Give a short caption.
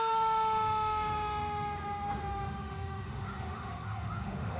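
Emergency sirens from a fire engine and a line of police motorcycles passing slowly.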